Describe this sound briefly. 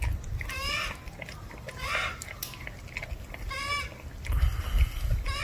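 A four-month-old German shepherd puppy chewing a raw chicken quarter close up: crunching of bone with clicky chewing.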